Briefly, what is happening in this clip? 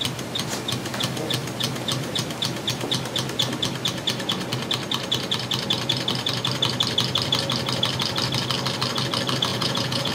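Robart model Stirling hot-air engine, heated by an alcohol lamp, running after a hand start: a steady rhythmic clicking of its pistons and linkage that gradually speeds up and grows louder as it comes up to speed.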